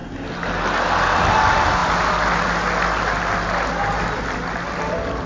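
Large audience applauding, with a few faint voices mixed in; the applause swells about half a second in and fades away near the end.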